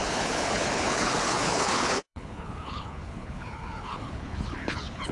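A loud rush of noise for about two seconds that cuts off suddenly, then gulls calling over the wash of surf, their cries wavering up and down.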